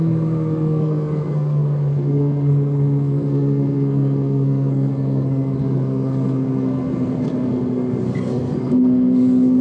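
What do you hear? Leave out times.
Car engine heard from inside the cabin, running at steady revs.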